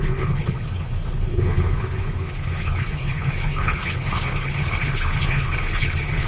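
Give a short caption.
Water sloshing and churning inside a Samsung high-efficiency top-load washer's tub as the load is washed.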